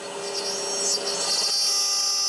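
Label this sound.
CNC router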